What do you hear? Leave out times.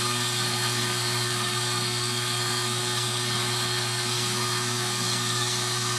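Vacuum motor of a Seed EZ vacuum seeder running steadily: an even whooshing hum with a constant tone in it, with no change in speed.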